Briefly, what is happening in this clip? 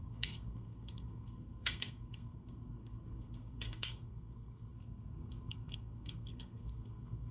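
Small sharp clicks from the trigger and trigger trolley of a VFC Avalon Version 2 airsoft gearbox being worked by hand.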